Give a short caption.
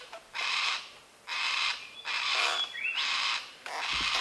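Yellow-tailed black cockatoos tearing open rotten wood in a dead tree to get at grubs.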